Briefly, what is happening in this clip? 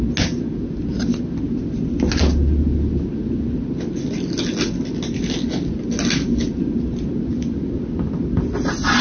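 Trading cards being put into protective plastic sleeves and cases.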